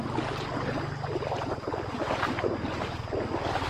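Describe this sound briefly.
Feet wading through a shallow, muddy stream.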